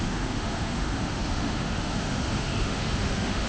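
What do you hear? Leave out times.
Water pouring over a stone weir into the pool below.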